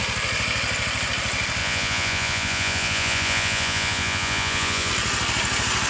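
Quad ATV engine idling steadily while its electric winch reels the cable in.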